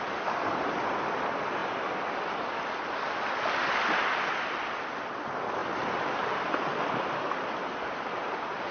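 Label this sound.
sea waves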